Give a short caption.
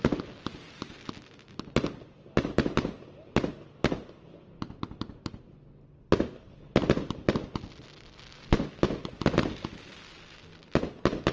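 A 156-shot consumer fireworks cake of 0.8 to 1.2 inch tubes firing: rapid volleys of launch thumps and aerial bursts with short lulls between them.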